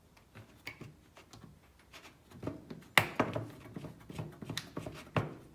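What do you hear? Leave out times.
Paint cans, cups and tools being handled on a workbench: light clinks and knocks.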